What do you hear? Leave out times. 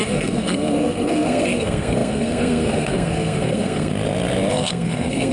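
Dirt bike engine heard close up from a camera mounted on the bike, revving up and down without a break as the bike is ridden hard along a rough trail.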